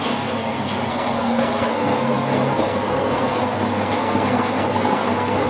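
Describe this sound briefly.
Rambak cracker slicing machine running steadily: a 1/4 HP electric motor drives a steel-bladed disc while a log of cracker dough is fed through its tube and sliced thin. It makes a steady mechanical hum and whir.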